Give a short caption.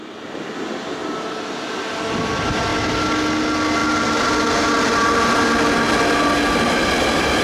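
Freight train of double-deck car-carrier wagons rolling past close at speed: a steady, loud rumble with wheels clicking over rail joints.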